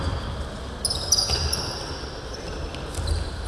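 Basketball game on an indoor hardwood court: a couple of ball bounces on the floor and short high squeaks of sneakers as players cut and stop, over the hum of a large gym.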